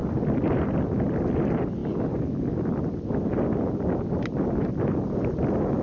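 Wind rumbling on the microphone, with scattered small clicks and rustles of shells being picked up by hand from dry grass.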